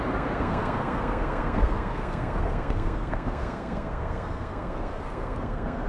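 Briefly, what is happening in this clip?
Longboard wheels rolling over the pavement of a cycle lane, with road traffic alongside.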